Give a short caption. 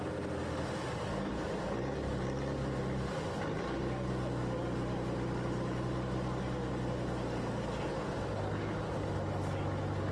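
Tatra 813 8x8 truck's diesel engine working under load as the truck climbs over a dirt mound. Its revs shift up and down in steps, with a deep, steady note.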